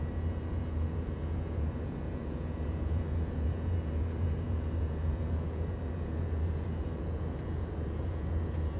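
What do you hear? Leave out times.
Jet airliner in flight heard inside the passenger cabin.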